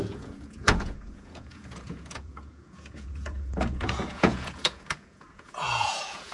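A camper van's door and gear being handled inside the van: a few sharp knocks and thuds, with a rustle near the end.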